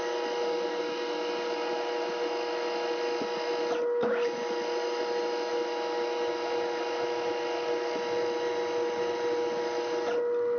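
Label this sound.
lathe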